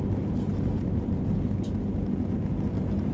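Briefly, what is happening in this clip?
Airliner cabin noise of an Airbus A320-214 at takeoff power, its CFM56 turbofans giving a loud, steady rush with a low hum as the aircraft leaves the runway and climbs away.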